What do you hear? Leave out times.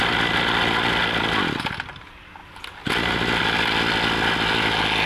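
Tanaka 34 cc two-stroke brush cutter engine idling steadily.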